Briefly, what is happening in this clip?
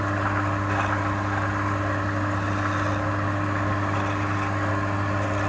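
Wood lathe's electric motor running with a steady hum while a hand-held turning tool cuts and scrapes the spinning wooden workpiece.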